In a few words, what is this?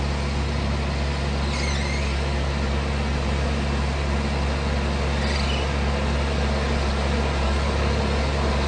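tractor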